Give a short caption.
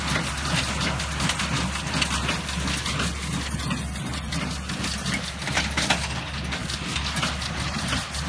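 Tractor engine running steadily while pulling a small square baler through straw, with the baler's clatter and a few sharp knocks.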